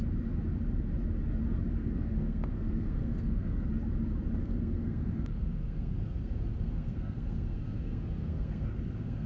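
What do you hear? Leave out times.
Steady low roar of jet engines and rushing air inside an airliner cabin, with a steady hum underneath, as the plane climbs out of the cloud.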